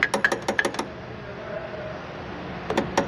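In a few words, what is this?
wrench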